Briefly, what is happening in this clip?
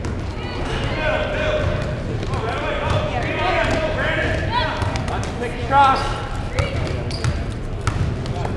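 Gym sound of a youth basketball game.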